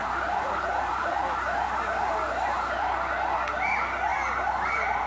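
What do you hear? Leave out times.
Fire engine siren sounding a fast yelp.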